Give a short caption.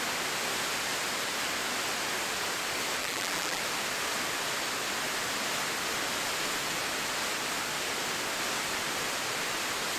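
Steady rush of the Crystal River's waterfall cascading over rock, a constant hiss with no breaks.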